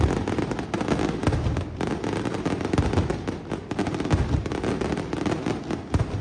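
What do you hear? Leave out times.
Aerial fireworks display.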